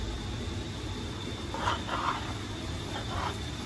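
Metal spoon stirring rice with vegetables in a large aluminium pot, a few soft scrapes about one and a half and three seconds in, over a steady low hiss.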